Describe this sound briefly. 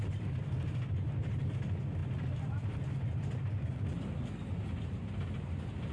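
A bus under way, heard from inside the passenger cabin: a loud, steady low rumble of engine and road noise.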